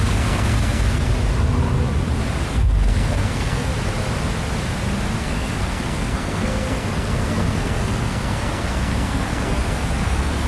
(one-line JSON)
{"title": "E Randoplh, Chicago, IL, USA - Street Level", "date": "2017-06-09 14:40:00", "description": "Using a zoom recording device, walked along the fountain at street level.", "latitude": "41.88", "longitude": "-87.62", "altitude": "179", "timezone": "America/Chicago"}